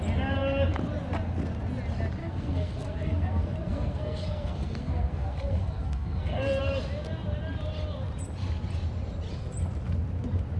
Punta Carretas, Montevideo, Uruguay - Heladero en Parque Rodó
Man selling ice-cream in the parc. He passed by me very close.